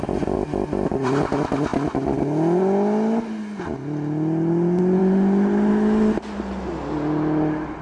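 Car engine accelerating hard through the gears: the pitch climbs, drops at a gear change about three and a half seconds in, climbs again, drops at a second shift about six seconds in, then rises once more and stops about a second before the end.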